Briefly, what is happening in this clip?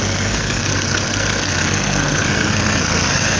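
Land Rover Defender off-road vehicles driving past on a muddy dirt track, their engines running at low revs.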